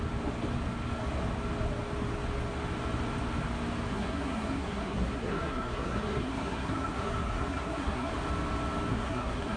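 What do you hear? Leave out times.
Interior running sound of a JR 205 series electric train car: its traction motors with externally mounted cooling fans hum in several steady tones over a low rumble of wheels on track.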